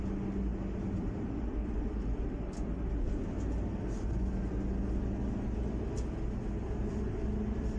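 Car driving at highway speed, heard from inside: a steady low rumble of engine and tyre noise.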